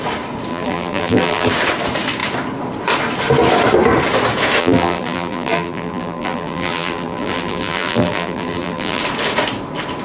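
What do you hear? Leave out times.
Packaging being handled: a cardboard box and a plastic-wrapped power adapter and cables rustling and knocking irregularly.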